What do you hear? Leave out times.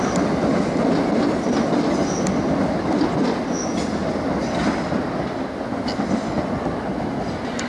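South West Trains Class 455 electric multiple unit moving through the station.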